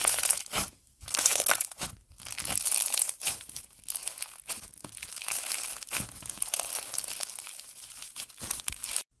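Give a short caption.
Foam-bead slime (floam) squeezed and stretched by hand, giving dense crinkling crackles and pops from the packed beads.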